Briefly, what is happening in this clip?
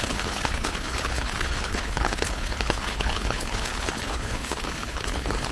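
Heavy rain falling on an umbrella overhead: a dense, steady patter of drops with a low rumble underneath.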